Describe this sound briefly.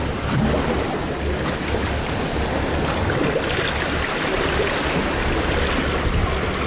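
Sea waves washing against the rocks at the water's edge in a steady noisy wash.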